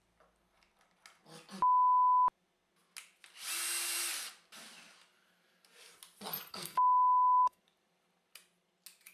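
A cordless drill/driver spins up for about a second with no load, with a shorter burst just after. Before and after it come two loud steady 1 kHz censor bleeps, each under a second, covering swear words. These bleeps are the loudest sounds.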